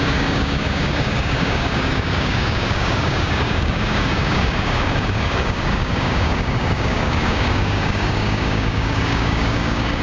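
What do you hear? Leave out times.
Sport motorcycle's engine running at a steady road speed, its pitch shifting slightly now and then, under a dense rush of wind and road noise on a fairing-mounted camera's microphone.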